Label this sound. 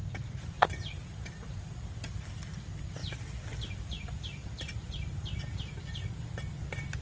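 bird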